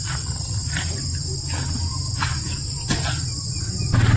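Steady high-pitched chorus of insects over a low hum, with a few faint clicks. Near the end a louder, pulsing low hum comes in.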